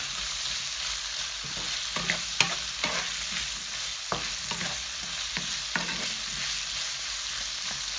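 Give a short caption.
Diced vegetables, pineapple and chicken sizzling steadily in a non-stick frying pan while being stir-fried with a wooden spatula, which scrapes and knocks against the pan again and again.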